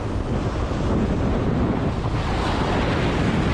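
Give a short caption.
Wind buffeting the microphone over the wash of sea waves breaking.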